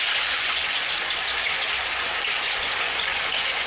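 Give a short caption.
Chicken pieces deep-frying in hot oil in an aluminium kadai.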